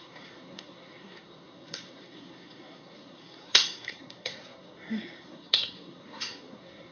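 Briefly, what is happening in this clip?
Crab leg shells cracking and snapping as they are broken and picked apart by hand. Irregular sharp clicks and crunches.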